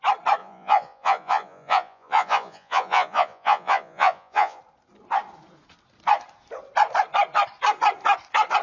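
Dog barking over and over in quick runs of short barks, about three a second, easing off briefly around four and a half seconds in and then coming faster again near the end.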